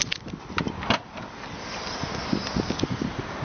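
Outdoor background noise: a steady low rumble, with a few light clicks and taps between about half a second and a second in.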